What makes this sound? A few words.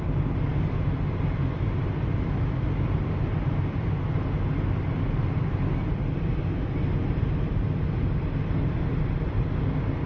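car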